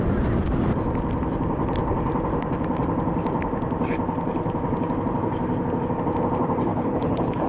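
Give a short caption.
Strong gusting wind buffeting the microphone: a loud, low rumbling roar.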